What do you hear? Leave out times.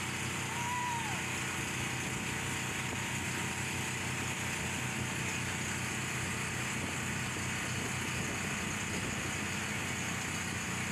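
Speedboat engine running steadily at speed under the load of towing a parasail, with wind and rushing water from the wake.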